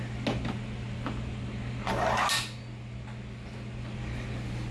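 Handling sounds from a 3D-printed plastic magnet track: a couple of light clicks, then a brief scraping rustle about two seconds in, over a steady low hum.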